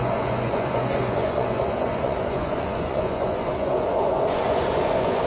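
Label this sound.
metro train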